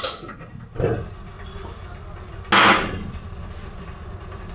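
A kitchen utensil knocking sharply against a stainless steel cooking pot a few times, the loudest knock nearly three seconds in, over a steady hiss.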